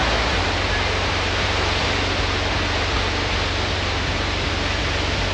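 Waterfall pouring off a sandstone cliff: a loud, steady rush of falling water that cuts in abruptly at the start and dips briefly near the end.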